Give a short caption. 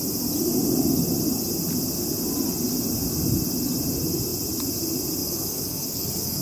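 Steady high-pitched insect chorus outdoors.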